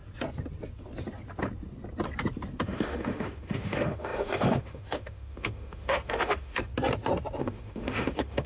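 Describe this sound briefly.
Wiring harness and plastic connectors being handled under a truck's dashboard: irregular clicks, small rattles and rustling over a low steady hum.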